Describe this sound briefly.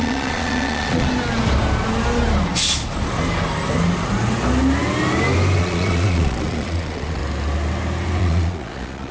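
Garbage truck.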